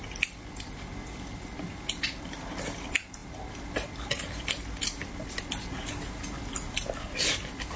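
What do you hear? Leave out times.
Close-miked eating sounds from a person eating spicy braised fish with chopsticks: wet sucking, lip smacks and many small clicks.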